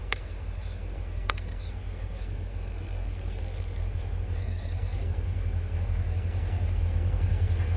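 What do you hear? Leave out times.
Diesel locomotive hauling a two-car passenger train, its deep engine rumble growing louder as it approaches.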